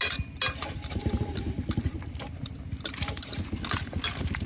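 Metal tongs clinking and scraping against a stainless steel cooking pot as vegetables are stirred in it on a campfire grill: a string of irregular sharp clicks, some louder than others, over a steady low rumble.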